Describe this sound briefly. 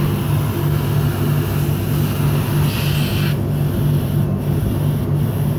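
Air conditioner outdoor unit with a newly fitted three-phase compressor running with a steady mains hum, after the air has been purged from the lines.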